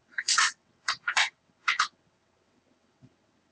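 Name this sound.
plastic tube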